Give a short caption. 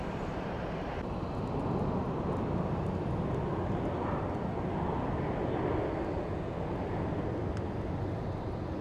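Steady rush of jet aircraft engine noise.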